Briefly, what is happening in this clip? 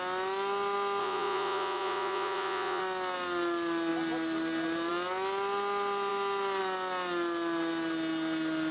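SIG Kadet LT-40 model airplane's glow engine running steadily at high speed on the ground during its break-in run, with a buzzing propeller tone.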